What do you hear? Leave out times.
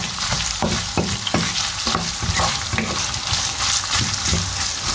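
Minced beef and sliced onions sizzling in a non-stick wok while a wooden spoon stirs and scrapes through them, with many light clicks and knocks of the spoon against the pan.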